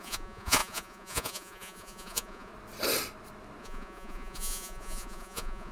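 Paper message cards being handled: drawn from a deck and laid down on the table one after another, with a few sharp card snaps and taps and one short slide of card over card just past the middle.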